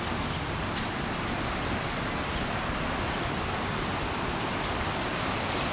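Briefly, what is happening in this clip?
Creek water rushing over rocks, a steady rush that grows a little louder, with a small bird's short high calls heard faintly several times.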